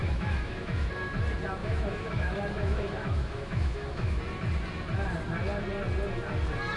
vendors peddling, Traditional Markets, Binaural recordings, Sony PCM D100+ Soundman OKM II